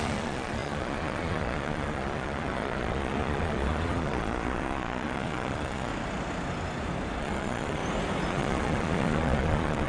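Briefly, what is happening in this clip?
Street traffic with buses and cars driving past: steady engine and tyre noise that swells several times as vehicles pass close by.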